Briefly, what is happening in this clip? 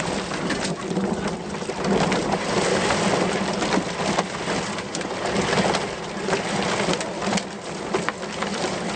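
Whizbang tub-style chicken plucker running with a steady motor hum, while the chicken carcasses tumble against its rubber plucking fingers in a dense clatter of many small slaps as the feathers are stripped off.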